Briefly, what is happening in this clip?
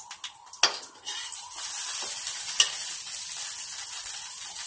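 Eggplant slices sizzling in a little oil in a kadai while a metal spatula scrapes and turns them with small ticks.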